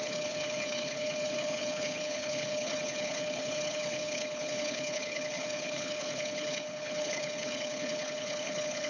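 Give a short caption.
Metal lathe running with a large steel pipe spinning in its chuck while the tool turns down the outside.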